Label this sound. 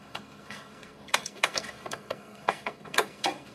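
plastic clip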